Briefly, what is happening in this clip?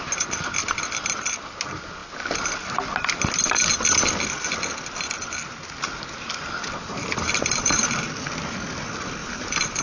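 Mountain bike rattling and clinking as it rides over a bumpy dirt trail.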